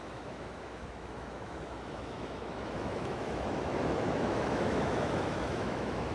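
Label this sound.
ocean waves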